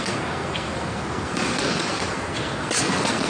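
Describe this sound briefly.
A series of sharp, irregular cracks.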